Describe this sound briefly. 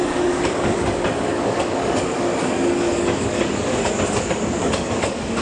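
A six-car 115-series electric train pulling away and passing close by.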